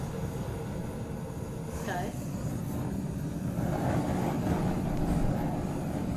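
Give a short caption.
Handheld butane torch flame running steadily as it is passed over wet poured paint.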